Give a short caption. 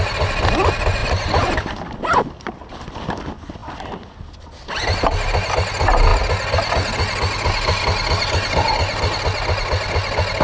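Electric starter of a 2014 Yamaha WR450F cranking the single-cylinder four-stroke engine: a high whine over fast, even pulses.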